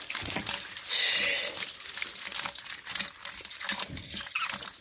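Hands pulling and tearing at clumps of wet grass and mud: an irregular rustling crackle with scattered clicks. A sharp click under half a second in is the loudest sound.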